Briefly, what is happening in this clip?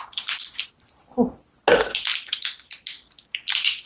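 Crinkly plastic snack wrapper of a French apple pie crackling in irregular bursts as it is torn open and the pie is pulled out.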